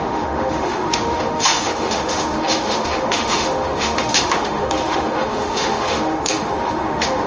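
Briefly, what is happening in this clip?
A person chewing and crunching food, with scattered sharp mouth clicks.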